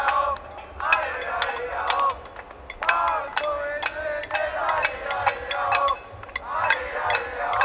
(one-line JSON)
{"title": "Kortowo, Olsztyn, Polska - Engineer accolade (2)", "date": "2013-02-08 23:19:00", "description": "University campus. Local students tradition is that freshly graduated engineer or master of science must be thrown into the Kortowskie lake by his collegues. Also in winter...", "latitude": "53.75", "longitude": "20.45", "altitude": "99", "timezone": "Europe/Warsaw"}